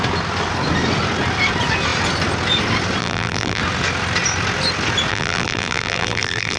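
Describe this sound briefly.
Fordson Major County crawler tractor's engine running steadily under load as it pulls a plough through the ground.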